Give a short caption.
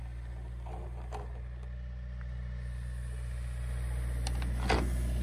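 Backhoe loader's diesel engine running steadily, growing louder as the machine comes closer carrying a culvert pipe from its bucket. A few short knocks sound over the engine.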